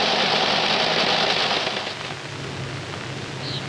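Teleprinter terminal clattering steadily as it runs, fading out about two seconds in.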